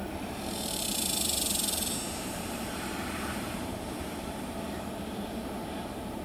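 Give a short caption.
Manifest freight train of tank cars, covered hoppers and boxcars rolling past with a steady rumble of wheels on rail.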